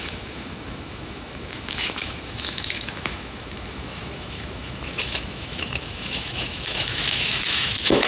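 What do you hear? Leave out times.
Thin plastic piping bags crinkling in the hands.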